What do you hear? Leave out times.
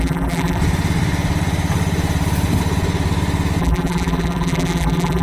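An engine running steadily, with a few brief scuffs and knocks of rubber as a large inner tube is dragged out of a backhoe tire.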